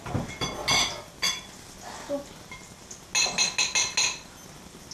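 Metal forks clinking against plates: a few taps about half a second in, then a quick run of about five bright clinks around three seconds in.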